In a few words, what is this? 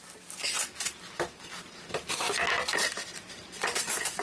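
drill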